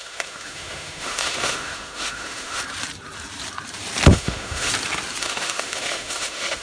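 Rustling and crackling of footsteps and hands moving through undergrowth and dry leaf litter, with one loud thump about four seconds in.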